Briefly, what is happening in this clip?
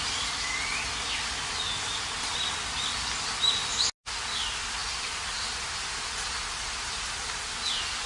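Steady rain hiss with birds chirping now and then.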